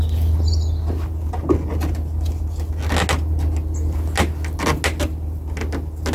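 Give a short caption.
Cordless drill-driver running in several short bursts, driving screws into a timber beam.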